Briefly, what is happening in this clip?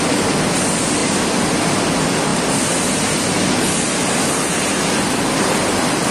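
Loud, steady rushing machinery noise from an ERW steel tube mill plant running, with no strikes, rhythm or changes.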